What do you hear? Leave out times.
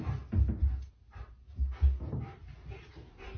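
Phone handling noise and soft knocks from someone moving about.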